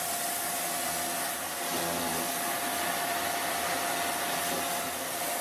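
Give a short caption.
Pressure washer running steadily: a dense hiss of the high-pressure water jet blasting concrete residue off a heavy machine's body, over the constant whine and hum of the washer's engine and pump.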